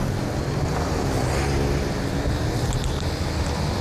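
Wind buffeting an action camera's microphone and rumble from riding a mountain bike. A passing motor vehicle's engine swells and fades about one and a half seconds in, and there are a couple of sharp clicks near three seconds in.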